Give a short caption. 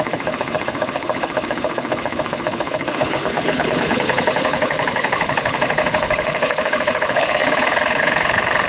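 A 16cc RETROL model diesel stationary engine with mechanical injection and compression ignition, running on pump diesel with a rapid, even beat.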